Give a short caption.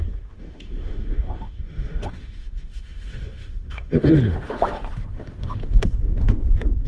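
Kayak paddle dipping into the lake water stroke after stroke, with wind rumbling on the microphone.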